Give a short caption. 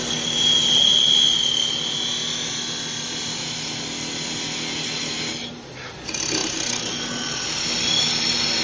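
Parting tool cutting into a wood blank spinning on a lathe, widening and deepening a recess: a steady lathe hum under the hiss of the cut, broken by four short pauses as the tool is lifted out and moved over for the next pass.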